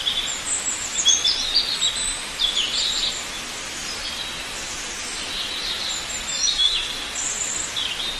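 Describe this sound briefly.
Small birds chirping and twittering faintly, with many quick high calls and short rapid trills that come and go in clusters, over a faint steady outdoor hiss.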